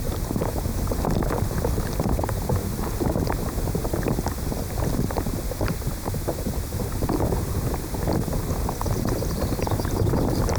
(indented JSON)
{
  "title": "Lithuania, Sudeikiai, dried reeds on water",
  "date": "2013-05-19 14:30:00",
  "description": "recorded with contact mics",
  "latitude": "55.62",
  "longitude": "25.68",
  "altitude": "143",
  "timezone": "Europe/Vilnius"
}